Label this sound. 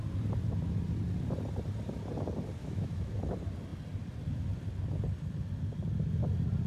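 motorcycle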